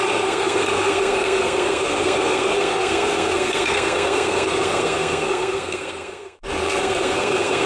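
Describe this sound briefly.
Vegetable fritters frying in hot oil in a nonstick pan: a steady sizzle over a faint hum.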